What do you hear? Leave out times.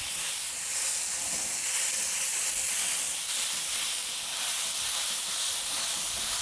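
Raw beef burger patties sizzling on a very hot cast iron griddle plate in bacon fat as they are laid down one after another: a steady hissing sizzle with small surges.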